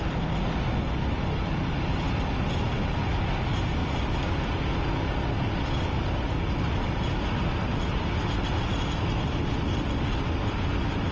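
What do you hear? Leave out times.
Rusi 250 motorbike running steadily on the move, its engine note mixed with an even rush of road noise.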